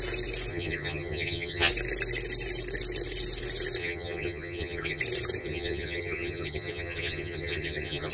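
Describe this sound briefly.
Brastemp Eggo mini washing machine slowly filling with water for its rinse: a steady, unbroken run of water pouring into the tub.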